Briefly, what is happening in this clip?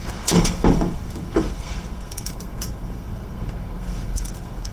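Metal chain choker being handled.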